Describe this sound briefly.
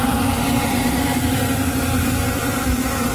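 Small FPV quadcopter's brushless motors and propellers whining at a steady pitch as it hovers low, its height held by a Matek lidar and optical flow sensor in surface mode.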